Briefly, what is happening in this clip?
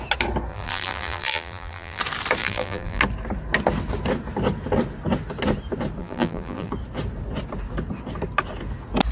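Scattered light metallic clicks and clinks of a T20 Torx screwdriver undoing screws and knocking against the plastic air inlet box as it is worked loose.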